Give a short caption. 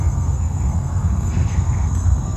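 Outdoor ambience: insects trilling steadily on a high note, with a few short animal calls and a steady low rumble underneath.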